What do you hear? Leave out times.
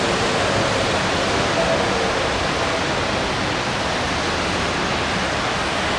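City traffic heard from above: a steady, even wash of engine and tyre noise from congested streets, with no single vehicle standing out.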